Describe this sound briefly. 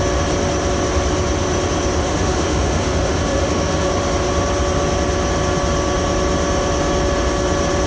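Cabin of a JR West 123 series electric railcar at a standstill: a steady hum with several fixed tones from the car's onboard equipment.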